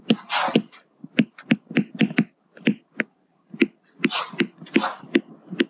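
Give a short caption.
Stylus tapping and scratching on a tablet's writing surface during handwriting: an irregular run of sharp clicks, with short scratchy strokes between them.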